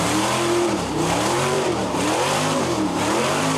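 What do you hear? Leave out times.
Chevrolet mud truck's LS V8 revving hard again and again, its pitch climbing and falling in repeated surges as the paddle tyres spin in deep mud.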